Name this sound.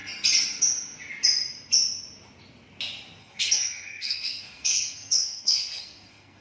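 lovebird chick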